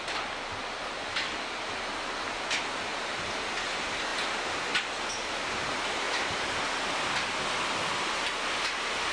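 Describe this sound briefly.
Steady rush of water running through fish hatchery raceways.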